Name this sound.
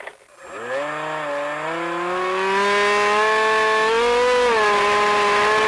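model airplane motor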